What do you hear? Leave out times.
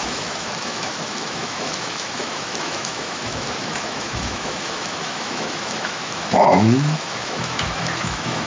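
Steady hiss of a pork-belly green-onion pancake sizzling in oil in a frying pan.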